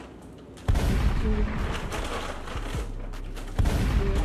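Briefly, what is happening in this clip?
Paper takeout bags rustling and crackling as foil-wrapped burgers are pulled out of them, in three loud bouts of crinkling.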